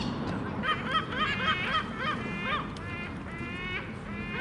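Waterbirds on a lake calling: a quick run of short, harsh, honking calls starting about half a second in, followed by slower single calls.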